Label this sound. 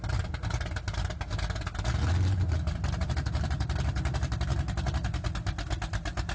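boat engine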